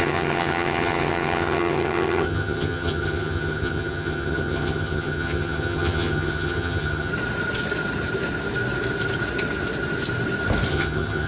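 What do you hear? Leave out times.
Pet parrots bathing in water. First a budgie splashes in a steel bowl over a low hum.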